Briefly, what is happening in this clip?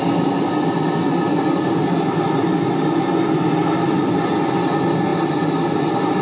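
Model paddle steamer's steam plant running steadily: a continuous hiss with a steady hum beneath it.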